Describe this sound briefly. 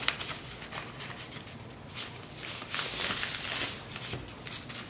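A frosted plastic bag crinkling in irregular bursts as a keyboard is pulled out of it and the bag is handled.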